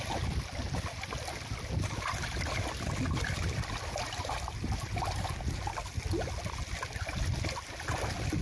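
Wind buffeting the microphone in irregular gusts, with small waves lapping at shoreline rocks. The sound drops out briefly near the end.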